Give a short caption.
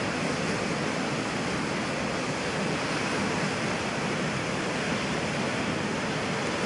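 Ocean surf breaking against rocks.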